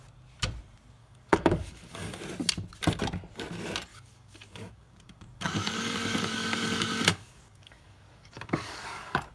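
Scattered light clicks and knocks of handling. About five and a half seconds in, a power drill fitted with a mini lathe chuck holding a coin ring runs briefly, with a steady whine for about a second and a half, then stops.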